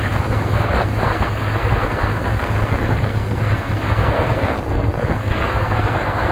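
Motorcycle engine running at a steady cruise, a constant low hum, under rushing wind noise on the microphone that swells and eases as the bike moves along.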